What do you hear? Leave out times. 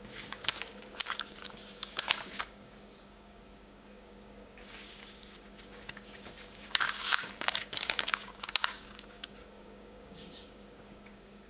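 Puffy foam stickers being peeled off a glossy plastic backing sheet and pressed onto paper.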